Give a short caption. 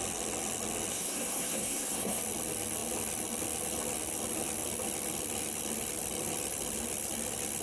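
Shimano Deore XT FH-M8010 rear freehub freewheeling as the wheel spins.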